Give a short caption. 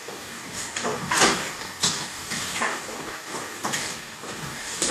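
Card puzzle pieces being handled on a wooden desk: irregular short rustles, slides and light taps as pieces are moved and fitted by hand.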